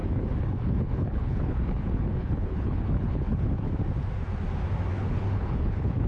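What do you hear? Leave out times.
Steady wind rush on a bike-mounted camera's microphone while riding at racing speed, heavy and rumbling in the lows.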